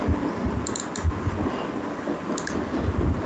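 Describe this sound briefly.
Computer mouse clicking, single clicks and quick runs of two or three, spread irregularly over a steady low background hiss.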